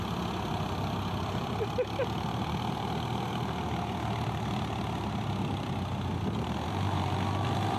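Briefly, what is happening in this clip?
Indo Farm 3048 tractor's diesel engine running steadily under load while pulling through mud.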